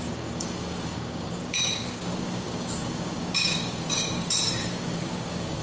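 A metal spoon clinking against a ceramic plate: four short ringing clinks, one about two seconds in and three close together around four seconds. A faint low steady hum runs underneath.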